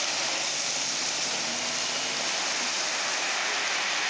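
Steady roar of road and engine noise as a gravel dump truck towing a pup trailer pulls out onto the highway and drives off, with a short click near the end.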